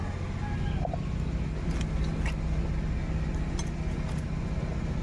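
Raw chicken pieces being cut on a boti, a fixed upright curved blade, with a few short sharp clicks scattered through. A steady low hum runs underneath.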